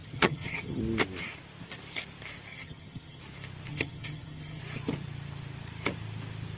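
Kitchen knife slicing an onion against the bottom of an earthenware bowl: a handful of sharp clicks, spread a second or so apart, over a low steady hum.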